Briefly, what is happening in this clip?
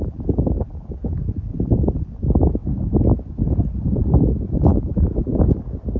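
Gusty wind buffeting the microphone, an uneven low rumble that rises and falls.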